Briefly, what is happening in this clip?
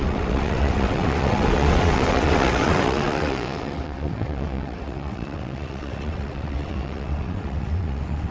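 Passenger train passing on the rails.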